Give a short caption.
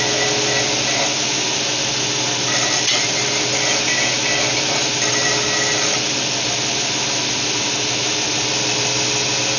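Electric belt grinder running steadily with a constant motor hum.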